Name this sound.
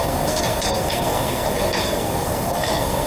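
wrench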